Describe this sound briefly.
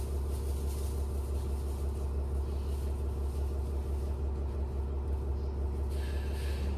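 Inside a 2019 New Flyer XD40 Xcelsior diesel bus.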